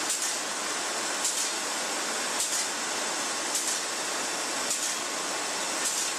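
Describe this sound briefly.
Steel bar rolling mill running: a loud, steady machinery din as hot steel passes through guides and rolls.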